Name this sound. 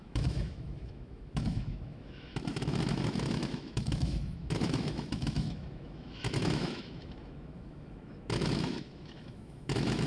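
fireworks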